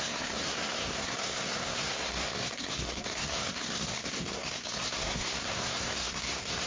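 Ground fountain fireworks spraying sparks, a steady hissing rush dense with fast crackles.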